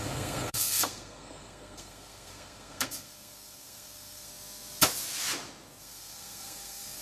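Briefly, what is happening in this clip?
Machinery on a sugar bagging line.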